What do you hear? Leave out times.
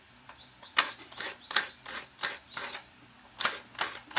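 Coconut meat being grated by hand from a coconut half.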